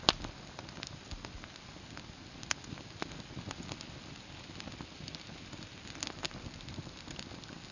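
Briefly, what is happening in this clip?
Wood fire burning and crackling, with sharp irregular pops, a few of them loud, over a steady low rush of flame.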